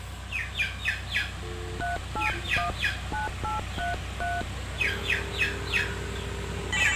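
Mobile phone keypad beeps as a number is dialled, about seven short two-tone beeps, followed by a steady ringback tone for about two seconds while the call connects; a phone ringtone starts right at the end. Birds chirp in quick repeated bursts throughout.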